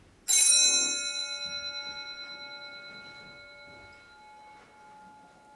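Altar bell struck once, ringing out in several clear tones that fade slowly with a light wavering beat over about five seconds; the kind of bell rung at the priest's communion.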